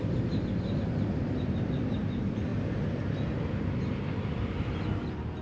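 Evening outdoor ambience: a steady low rumble of distant traffic, with a small bird giving short high chirps, a quick run of them in the first half and a few scattered ones later.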